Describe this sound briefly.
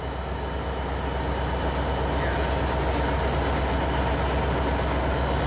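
Lash-up of GMD SD40-2 diesel-electric locomotives, EMD two-stroke 16-cylinder engines, working hard under load as a freight approaches, giving a loud, steady, deep engine drone.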